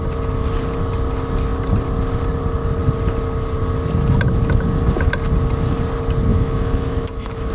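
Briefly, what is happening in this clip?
Small outboard motor running steadily at trolling speed, a constant hum with a few steady tones.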